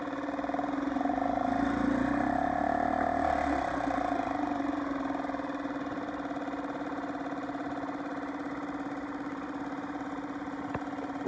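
Yamaha 2.5 hp four-stroke single-cylinder outboard running. About a second in it is revved up briefly, then revved again higher for about a second and a half, and it drops back to a steady idle.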